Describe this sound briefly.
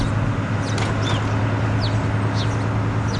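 Small diesel shunting locomotive's engine running at a steady low note as it moves slowly, with birds chirping repeatedly over it.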